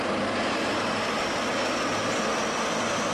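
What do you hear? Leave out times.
Train hauled by a pair of DB class 218 diesel locomotives pulling away.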